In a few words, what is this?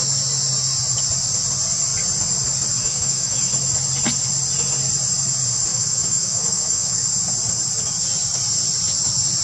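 insects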